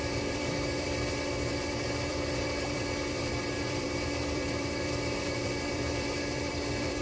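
An above-ground pool's filter pump running with a steady hum and a few fixed tones, over faint water noise.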